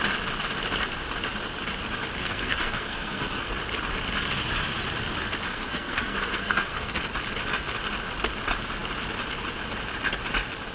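Evolve Bamboo GTX electric skateboard under way on rough asphalt. The belt-driven hub motors whine steadily over the rumble of the wheels, with scattered clicks as the wheels cross cracks. The sound comes in sharply a moment in as the board sets off.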